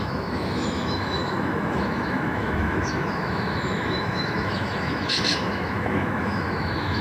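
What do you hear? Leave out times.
Songbirds singing.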